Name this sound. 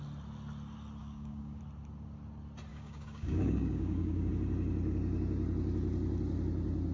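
truck engine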